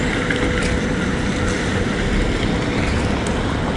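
Steady rush of a flooded creek running high and fast, with wind buffeting the microphone.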